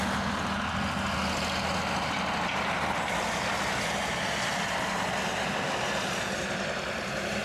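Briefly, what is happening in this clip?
John Deere tractor's diesel engine running steadily under load, pulling a reversible plough through the soil.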